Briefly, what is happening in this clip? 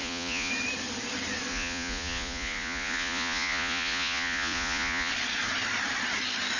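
A distant flock of birds calling.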